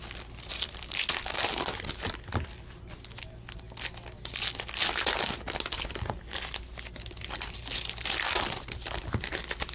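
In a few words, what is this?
foil wrapper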